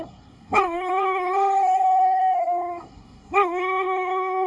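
A dog howling: a howl ends just after the start, then two long howls follow, each opening with a quick upward swoop and then held on one steady note for about two and a half seconds.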